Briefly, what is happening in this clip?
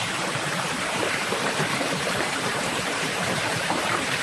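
Small rainforest stream running steadily over rocks.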